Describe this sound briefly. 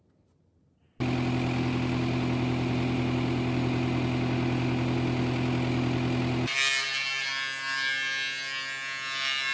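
Stationary woodworking machinery running.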